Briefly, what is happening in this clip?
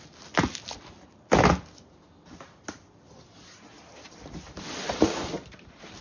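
A large cardboard shipping box being handled and opened by hand: cardboard scraping and rustling, with several hard thuds.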